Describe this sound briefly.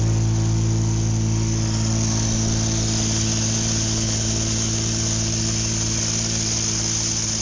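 Small outboard motor running at a steady speed, pushing a small boat along.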